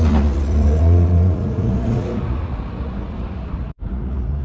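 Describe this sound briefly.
A car driving by on the road, its engine hum and tyre noise steady.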